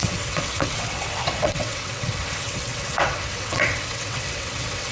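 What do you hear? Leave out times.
A black spoon stirring cauliflower and chicken in a stainless steel pan over a light sizzle, scraping and clacking against the pan, with a few sharper knocks.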